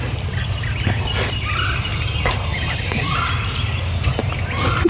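Wild turkey gobbler calling while strutting, with faint gliding bird calls over a steady low rumble. A brief loud low note comes just before the end.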